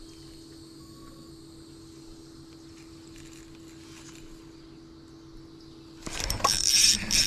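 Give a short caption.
A steady low hum from a small electric motor.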